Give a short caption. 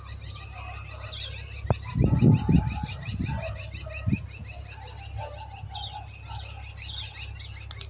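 Birds chirping, a dense run of quick high chirps repeating without a break.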